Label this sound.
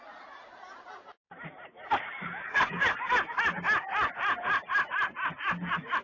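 laughter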